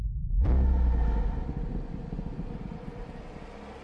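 A loud, deep vehicle rumble that sets in suddenly about half a second in and slowly fades.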